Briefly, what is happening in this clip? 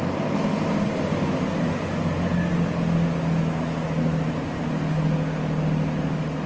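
A Chiltern diesel multiple unit pulling away from the platform, its engines and wheels rumbling as it goes.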